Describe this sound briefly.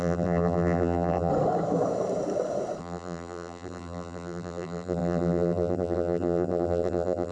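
Scuba diver's breathing heard underwater.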